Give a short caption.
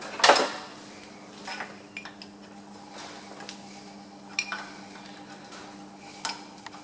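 Scattered metal clinks and taps from hand work on a metal lathe's change-gear train, over a steady low hum.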